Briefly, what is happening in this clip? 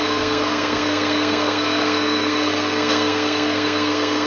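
Red canister vacuum cleaner switched on, cut off at once with its motor winding down in falling pitch.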